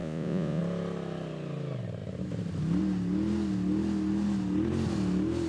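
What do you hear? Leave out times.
Off-road side-by-side engines, a Polaris RZR among them, revving in repeated rising and falling surges as they climb steep, rocky ground, with occasional sharp knocks.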